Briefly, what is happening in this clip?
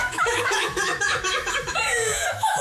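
Several teenage girls laughing together in fits and giggles, breaking off briefly and starting again.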